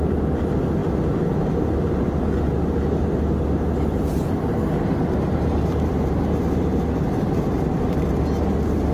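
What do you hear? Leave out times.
Steady cabin noise of an Airbus A319-111 in flight, heard from a window seat: a low rumble of engine and airflow with a deep, even hum underneath.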